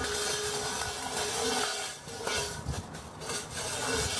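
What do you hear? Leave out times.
A Labrador puppy shoving a stainless steel dog bowl across concrete with her nose. The metal bowl scrapes and rattles continuously, with a steady ringing tone from the metal and a few brief pauses.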